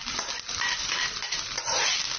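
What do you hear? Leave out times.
Mustard-seed tempering in hot coconut oil sizzling as it is poured onto beetroot pachadi, with a metal spoon scraping irregularly against the steel pan to get it all out and stirring it in.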